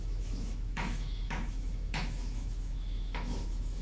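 Chalk writing on a chalkboard: about four sharp taps and short scratchy strokes as the chalk strikes and drags across the board.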